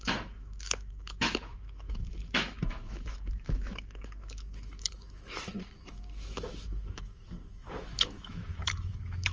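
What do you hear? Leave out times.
A person eating fish and rice close to the microphone: chewing and biting, with many sharp, irregular mouth smacks and crunches.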